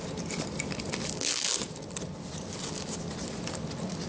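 Fabric busy board being handled by a capuchin monkey: small clicks and rustles of its buckles, snaps and straps. About one and a half seconds in, a fastener is pulled open with one short, loud rip.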